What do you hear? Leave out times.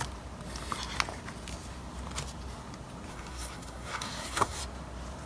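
Hardcover picture book being opened and its pages turned by hand: faint paper rustles and a few soft taps and clicks over near silence.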